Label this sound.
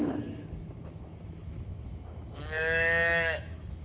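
calf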